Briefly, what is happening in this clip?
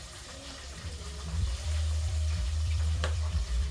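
Chicken wings deep-frying in hot grease in a cast-iron pot, a steady sizzle throughout. Metal tongs click a few times as the wings are lifted out.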